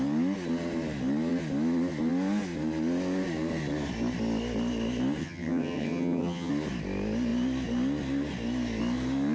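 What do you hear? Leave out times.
Dirt bike engine under way.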